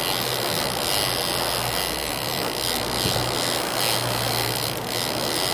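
Yamaha outboard motor running steadily behind the boat, a constant low drone, with water churning in its wake and wind noise over the top.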